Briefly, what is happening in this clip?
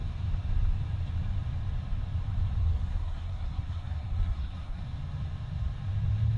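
Car cabin noise while driving on a paved highway: a steady low rumble of engine and tyres.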